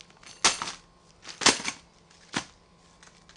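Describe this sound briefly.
Plastic bags and packaging crinkling and rustling as a hand sorts through a pile of bought parts and aerosol spray cans.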